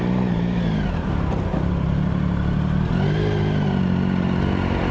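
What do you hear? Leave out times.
Triumph Sprint ST 1050's three-cylinder engine running at low revs while filtering through slow traffic, heard from the rider's helmet.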